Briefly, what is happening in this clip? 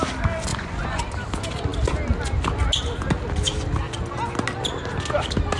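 Tennis rally on an outdoor hard court, opening with a serve: a series of sharp pops as the racket strings hit the ball and the ball bounces on the court.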